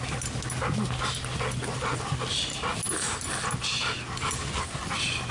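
Weimaraner panting and snorting in short, irregular bursts, his nose down in a hole he is digging in loose dirt.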